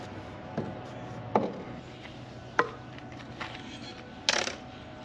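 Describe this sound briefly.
Compact cordless reciprocating saw cutting PVC conduit.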